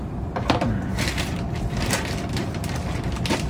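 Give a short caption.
Clear plastic bag crinkling and rustling in irregular bursts as it is pulled off a pneumatic air hammer, with a few light handling knocks.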